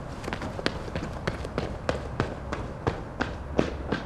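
Footsteps on a paved path, quick regular steps at about three a second.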